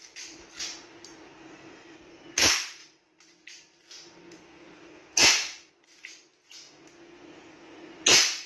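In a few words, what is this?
air pistol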